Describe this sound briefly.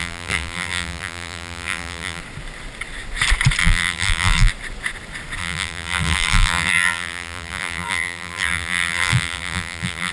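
Snowboard sliding and carving on snow: the base and edges hiss and scrape in surges as the board turns. A few sharp knocks come through.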